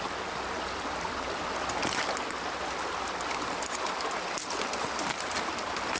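Creek water running over rocks: a steady rushing wash, with a few short crackles now and then.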